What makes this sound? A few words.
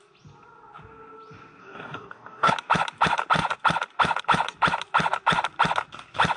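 airsoft gun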